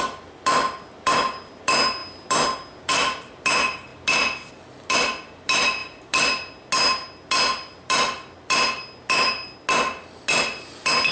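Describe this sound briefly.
Hand hammer forging red-hot rebar on a steel anvil.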